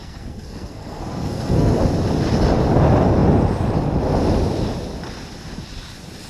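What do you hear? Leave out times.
Wind rushing over a body-worn action camera's microphone as a skier runs downhill, swelling and fading in waves, mixed with the hiss of skis sliding over packed snow.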